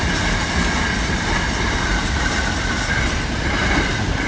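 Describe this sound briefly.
A long freight train of container wagons rolling past at close range behind a Class 66 diesel locomotive, the wheels clattering over the rail joints. A steady high ring from the wheels runs over the rumble.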